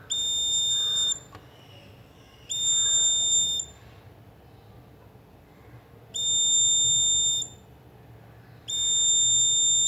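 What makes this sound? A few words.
buzzer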